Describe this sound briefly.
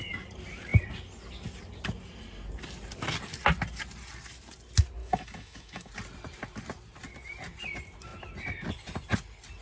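Loose stones and rubble knocking and clattering as they are picked up and shifted by gloved hands.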